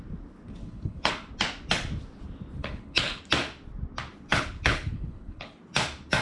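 Rubber mallet knocking a crown race down onto the steerer tube of a RockShox Pike suspension fork through a cloth: a run of sharp knocks, about two or three a second, with a gap of about a second near the start.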